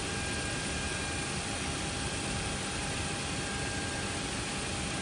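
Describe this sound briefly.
Cockpit noise of a C-17 Globemaster on the ground, its four Pratt & Whitney F117 turbofans running at low power: a steady rush with a few faint, steady whining tones over it.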